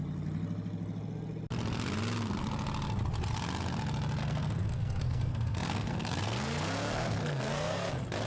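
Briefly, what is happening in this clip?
Off-road rock-crawler engine revving again and again, its pitch climbing and falling with each throttle blip as the vehicle claws up a steep dirt climb.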